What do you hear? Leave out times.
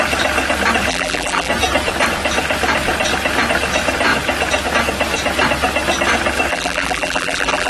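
Model Stirling hot-air engines running, a faint, fast, even mechanical ticking that goes on steadily.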